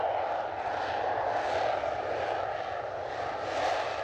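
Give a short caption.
Mitsubishi F-2's single General Electric F110 afterburning turbofan at full afterburner on the takeoff roll.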